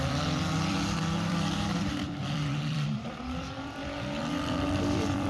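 Several compact-car demolition-derby engines running and revving at once, their pitches rising and falling over each other.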